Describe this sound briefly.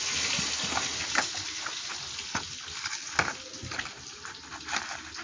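Small cardboard tablet box being picked up and handled.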